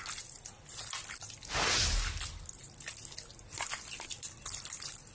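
Raw chicken strips being mixed by hand in a stainless steel bowl with lemon juice and seasoning: wet squelching and small clicks, with a louder squelch about two seconds in.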